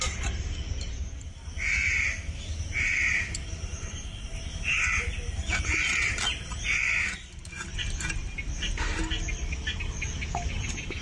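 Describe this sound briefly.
Bhola fish being scaled against a boti's curved iron blade: scattered short scraping clicks and taps over a steady low rumble.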